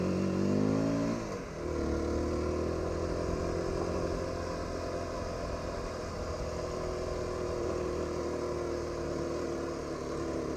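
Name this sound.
motorcycle engine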